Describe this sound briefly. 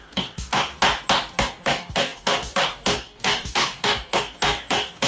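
A bunch of spring onions being beaten.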